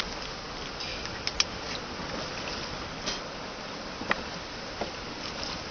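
Wind and water lapping against the hull of a small wooden canoe, with a few sharp knocks, the loudest near the end.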